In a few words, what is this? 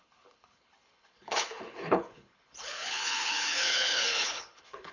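cordless drill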